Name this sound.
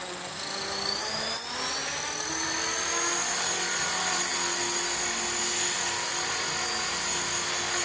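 RC helicopter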